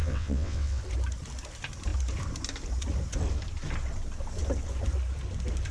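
Low rumble of wind buffeting the microphone on a fishing boat at sea, easing briefly about one and a half seconds in, with scattered small knocks and splashes.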